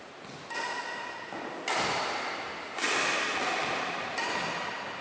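Badminton rally: a shuttlecock is struck by rackets four times, about a second apart. Each hit rings on briefly in the hall's echo.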